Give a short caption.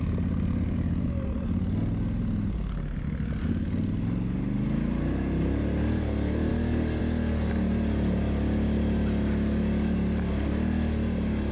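2019 Polaris Sportsman XP 1000 ATV's twin-cylinder engine running while being ridden along a trail.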